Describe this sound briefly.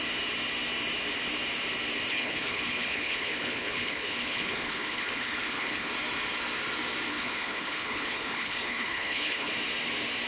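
Electric countertop blender motor running steadily: a loud, continuous whir that switches on abruptly and does not change.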